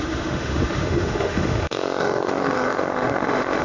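Wind and road rumble on the microphone while riding a bicycle. About two seconds in, an abrupt cut gives way to a steady, evenly pitched motor drone.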